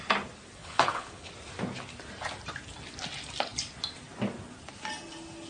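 Soft scattered taps, knocks and wet squishes from hands handling a freshly wire-cut, wet clay bowl as it is lifted off the hump and set down. A faint steady hum begins near the end.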